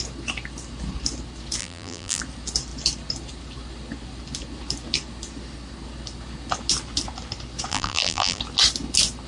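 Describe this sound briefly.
Baby king crab shell being cracked and pulled apart by hand.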